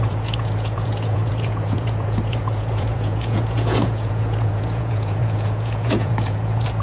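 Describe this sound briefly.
A beagle gnawing a deep-frozen bone: scattered small clicks and scrapes of teeth on hard bone.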